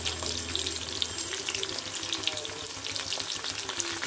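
Potato pieces deep-frying in hot oil in a kadai: a steady sizzle with dense, fast crackling and popping.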